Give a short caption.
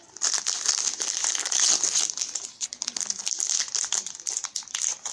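Foil wrapper of a Pokémon Sun & Moon Burning Shadows booster pack crinkling and crackling as it is handled and torn open by hand.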